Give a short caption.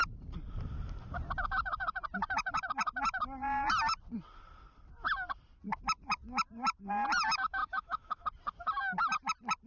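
Specklebelly (greater white-fronted goose) calling.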